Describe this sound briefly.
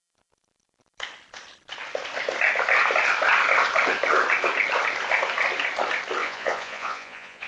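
Audience applauding.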